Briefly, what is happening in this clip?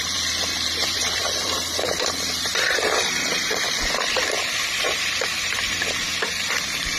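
Metal ladle stirring clams in a pot over a wood fire: irregular clacks of the shells knocking against each other, the ladle and the pot, over a steady hiss from the simmering pot.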